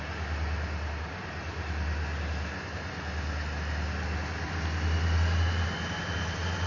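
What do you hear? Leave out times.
Southern Pacific diesel locomotives approaching, their engines running with a pulsing low throb that grows louder as they near.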